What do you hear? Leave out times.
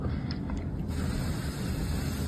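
A person chewing a mouthful of menudo (tripe stew), faint.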